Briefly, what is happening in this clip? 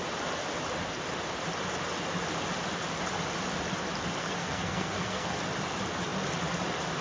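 Shallow mountain river rushing over boulders, a steady noise of fast water.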